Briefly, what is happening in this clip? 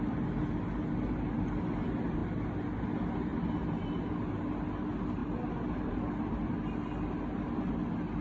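Steady mechanical hum with a constant low tone over even background noise.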